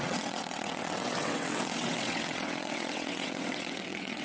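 Quarter midget race cars' small engines running at speed around the track, a steady buzzing drone that is a little louder at the start as a car passes close.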